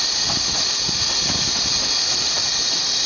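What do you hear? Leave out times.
A 15-inch-gauge train rolls slowly past on the next track, its wheels rumbling and clicking over the rail joints.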